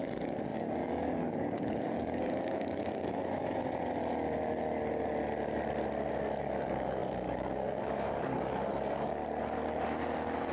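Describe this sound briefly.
Racing ride-on lawn mower's engine running hard under the driver, heard from on board.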